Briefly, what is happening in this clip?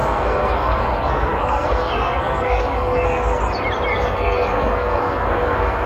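Small birds chirping over a steady low outdoor rumble, with a faint steady hum running through.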